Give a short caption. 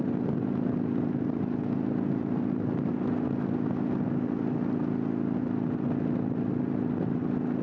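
Harley-Davidson motorcycle's V-twin engine running at a steady cruise, close up from the handlebars, over a constant rush of wind and road noise.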